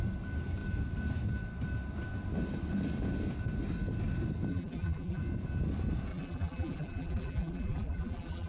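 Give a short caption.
Freight cars of a slow manifest train rolling past at a grade crossing: a continuous low rumble of steel wheels with irregular clacks and knocks, and a thin steady high tone over it.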